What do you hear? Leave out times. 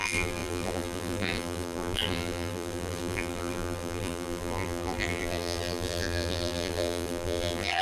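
Close-up chewing and mouth sounds from someone finishing a mouthful of chicken tenders and fries: scattered clicks and a few short wet bursts.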